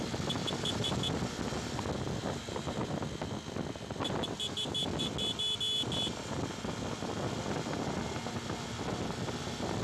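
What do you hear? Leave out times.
Motorcycle riding in traffic: steady engine and road noise with wind rushing over the microphone.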